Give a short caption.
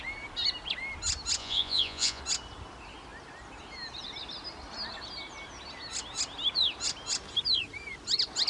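Icterine warbler singing.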